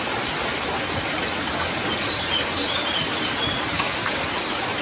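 Steady rush of running water, with a few faint high chirps near the middle.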